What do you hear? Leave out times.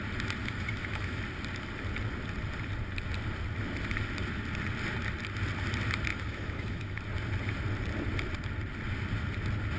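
Snowboard sliding down a groomed slope: a steady scraping hiss of the board's base and edges on the snow, with small scrapes and clicks along the way.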